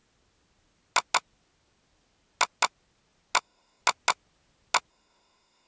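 Computer mouse clicking: eight short, sharp clicks, several in quick pairs like double-clicks, with silence between them.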